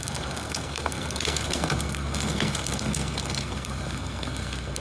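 Dry twigs and branches in forest slash crackling and snapping in quick, irregular cracks, over a faint low hum.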